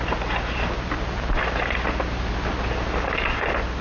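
Paper rustling and crackling in two short spells as a letter is drawn out of its envelope and unfolded, over a steady low hum from the old film soundtrack.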